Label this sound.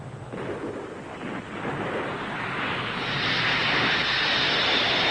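roar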